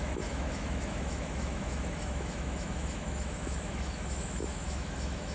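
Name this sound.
car engine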